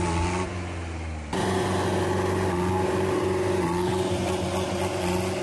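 Modified Mahindra 575 tractor's diesel engine running steadily as it is driven slowly. The sound changes abruptly about a second in.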